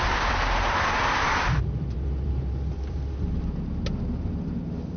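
A car driving along a road, its tyre and engine noise swelling as it approaches, then cutting off abruptly about one and a half seconds in to the low, steady engine drone inside a small car's cabin, with a single faint click later on.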